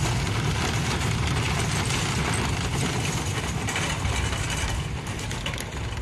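Wire shopping cart loaded with empty plastic buckets being pushed across asphalt: wheels rumbling, with a continuous rattle from the cart and buckets.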